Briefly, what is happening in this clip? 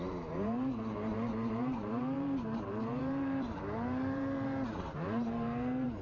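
Mountain snowmobile engine revving up and down over and over as the rider works the throttle in deep powder.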